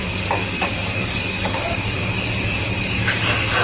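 Steady hiss with a low hum under it from the pot of chicken and potato curry on the stove, with a few faint light clicks.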